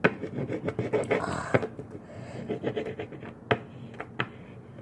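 A plastic toy figure and a cloth scratching and rubbing against a wet, soapy tabletop, with a few sharp knocks as the figure is tapped down.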